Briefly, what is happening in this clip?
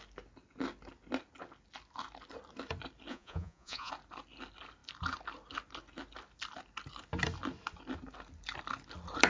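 Close-miked chewing and crunching of a spicy horseshoe crab egg salad with shredded sour green mango and raw vegetables: many short, irregular crunches and wet mouth sounds.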